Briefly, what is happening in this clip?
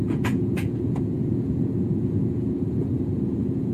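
Steady low rumble of jet engines and airflow inside the cabin of a jet airliner descending on approach, heard from a window seat. A few faint clicks sound over it.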